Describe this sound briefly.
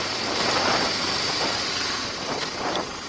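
A vehicle's engine running at low speed through town.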